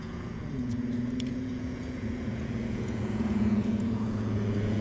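A car's engine holds a steady note and grows gradually louder as the car approaches.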